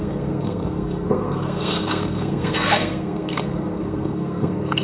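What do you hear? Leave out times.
Eating pancit canton instant noodles with a fork: chewing and slurping of noodle strands, with a few short clicks of the metal fork against the ceramic bowl, over a steady low hum.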